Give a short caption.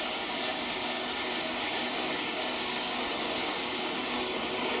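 Six-wheel ATV's engine running with a steady drone.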